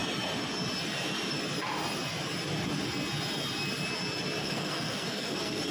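Scissors cutting through blouse fabric, under a steady hiss with a faint high whine; one brief louder snip or scrape about one and a half seconds in.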